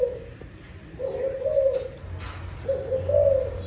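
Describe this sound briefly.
A dove cooing over and over.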